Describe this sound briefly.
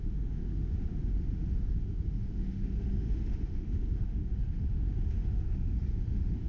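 Toyota Hilux 4x4 driving steadily on a gravel track, heard from a camera mounted outside the truck: a continuous low rumble of engine, tyres and wind on the microphone.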